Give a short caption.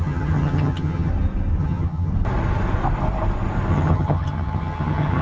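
Wind rushing and buffeting through an open car window over steady road rumble as the car drives along.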